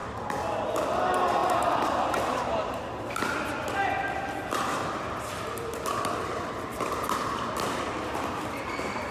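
Pickleball paddles striking a hard plastic ball during a doubles rally: about six sharp pops at uneven intervals, carrying in a large indoor hall, over a background of voices.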